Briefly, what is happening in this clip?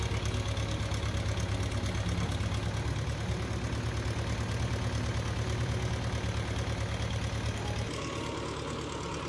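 John Deere 2120 tractor engine running steadily, heard close beside its upright muffler, a strong low thrum.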